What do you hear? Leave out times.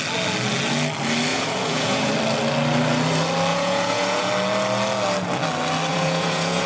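Demolition derby cars' engines revving hard and dropping back over and over, several engines overlapping, as the full-size cars accelerate and ram one another in the dirt arena. The engine note rises and falls without a break, apart from a few brief lulls.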